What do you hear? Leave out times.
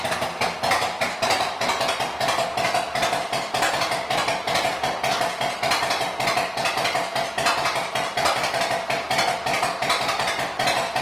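2003 Yamaha Road Star Silverado 1600's air-cooled V-twin idling steadily through aftermarket exhaust pipes, a loud, fast, even pulsing exhaust beat.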